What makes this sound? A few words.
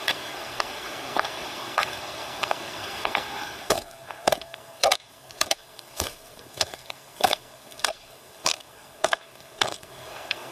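rooster, hoe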